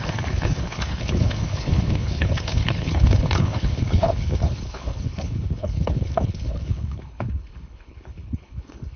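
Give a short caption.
Butter sizzling and bubbling in a copper pan as kenger (gundelia) stalks and an egg fry over a wood fire, with scattered small clicks.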